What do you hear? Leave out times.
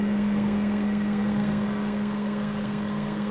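Newly installed roof vent fan switched on after a couple of clicks.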